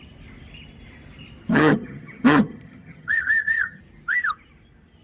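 Animal calls: two loud, harsh calls less than a second apart, followed by short high chirps, three in quick succession and then two single ones.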